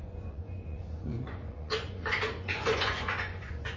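Socket ratchet and bolt clicking and clinking against the steel frame cross member while a frame-stand bolt is threaded in, with a cluster of sharp metallic clicks in the second half.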